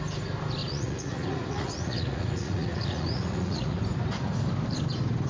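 Small birds chirping in many quick, high, irregular notes, over a steady low rumble that grows a little louder near the end.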